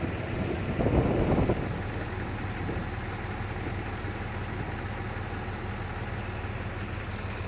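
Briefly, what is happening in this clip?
A vehicle engine idling steadily as a low, even hum.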